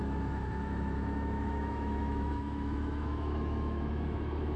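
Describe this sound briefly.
ATV engine running steadily.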